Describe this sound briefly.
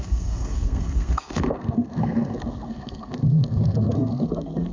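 Water heard through an underwater action camera: muffled sloshing and low rumbling.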